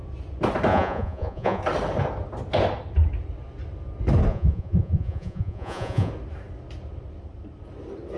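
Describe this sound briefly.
Kitchen cabinet doors and drawers being shut while things are put away: about five sharp knocks and thuds spread out.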